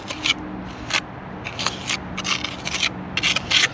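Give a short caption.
Steel margin trowel scraping mortar into the joints of a stone veneer wall and scooping more from the mortar pan, in many short, irregular scraping strokes.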